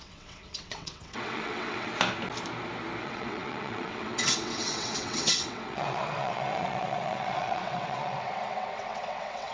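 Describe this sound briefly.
Kitchen faucet running over leafy greens in a plastic colander in a steel sink, with splashing and repeated clatter of the colander and dishes.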